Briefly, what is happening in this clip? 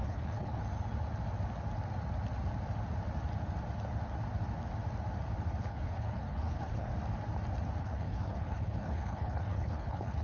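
Steady rumbling road and wind noise of a bike ride through rainy city streets, with no distinct events: a constant deep rumble under an even hiss.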